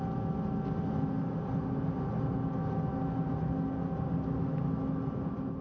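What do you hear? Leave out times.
Machinery of the car ferry MV Queen of Cumberland, heard on its car deck as it pulls away from the dock: a loud, steady hum made of several tones.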